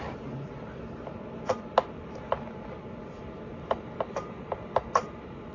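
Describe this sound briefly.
Small plastic toggle switches on an RC car transmitter being flicked.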